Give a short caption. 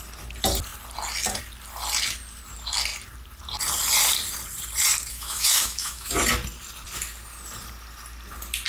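A silicone spatula stirring milky cream in a copper saucepan: faint, irregular scrapes and soft liquid swishes.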